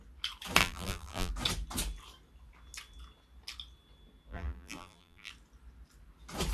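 A person biting into and chewing raw onion, with irregular crisp crunches in several clusters.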